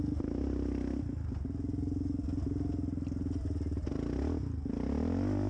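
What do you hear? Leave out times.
Small single-cylinder ATV engine at race pace, its pitch climbing and dropping again and again as the throttle is worked and gears change. Clatter from the quad running over the rough dirt trail goes on underneath.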